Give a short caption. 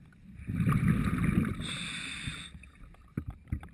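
Commercial diver breathing underwater through surface-supplied diving gear's demand regulator.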